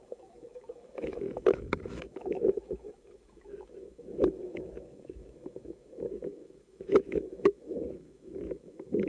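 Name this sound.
speargun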